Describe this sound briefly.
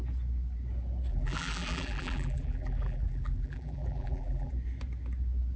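Small clicks, taps and scrapes of hand work on plastic model-kit parts, with three short hissing bursts and a brief run of rapid ticks, over a steady low hum.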